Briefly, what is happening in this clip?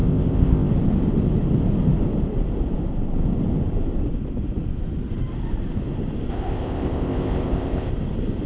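Wind from the airflow of a paraglider in flight buffeting the camera's microphone.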